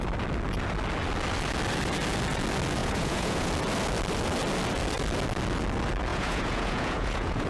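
Steady loud wind buffeting the microphone over the rumble of an Arrow looping steel roller coaster train running its track at speed, heard from the front seat. The rush grows brighter and hissier about one and a half seconds in.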